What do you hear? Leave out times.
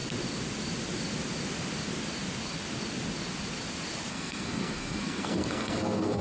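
Thunder rumbling.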